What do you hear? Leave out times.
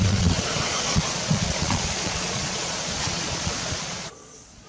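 Mountain stream rushing close by, with low bumps on the microphone.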